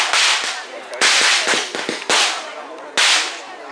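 A series of four sharp cracks about a second apart, each followed by a short hissing tail.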